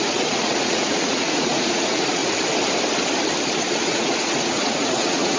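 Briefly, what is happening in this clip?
A rocky stream rushing over small cascades: a steady, even rush of running water.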